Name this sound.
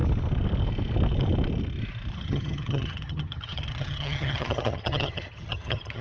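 mountain bike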